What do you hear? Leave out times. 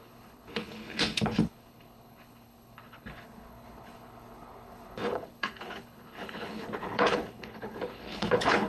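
Hands working clear double-sided nano tape onto 3D-printed PLA enclosure parts.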